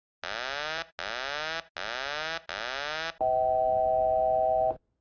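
Boeing 737-800 cockpit aural warning tones: four identical sweeping, siren-like tones in quick succession, then one steady tone of several pitches lasting about a second and a half.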